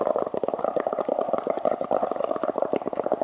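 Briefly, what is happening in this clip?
Blowing hard through a drinking straw into a cup of paint, water and dish soap: a rapid, continuous bubbling and gurgling as soapy foam builds up in the cup.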